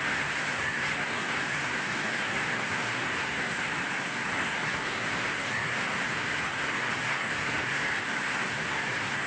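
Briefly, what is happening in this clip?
Hailstorm pelting a lake's surface and the surrounding shore: a dense, steady hiss of countless impacts that never lets up.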